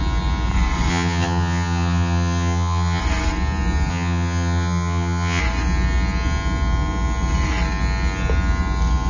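Electric hair clipper running without a guard, a steady buzz that swells briefly about every two seconds as the blade is drawn through the hair.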